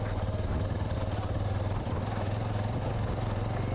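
Motorcycle engine running steadily at low revs, with no revving up or down.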